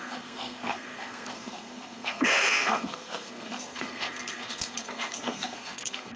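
Two small dogs play-fighting, with one short loud vocal outburst from a dog about two seconds in, then scuffling and small sharp clicks.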